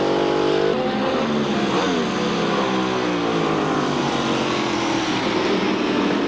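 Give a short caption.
Superbike racing motorcycle engines revving hard as the bikes pass, their pitch climbing and falling again and again.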